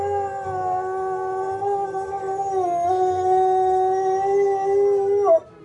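Soft coated wheaten terrier howling in one long, held howl that wavers briefly and breaks off about five and a half seconds in, set off by the fire whistle. The whistle is heard more faintly, falling in pitch after the howl stops.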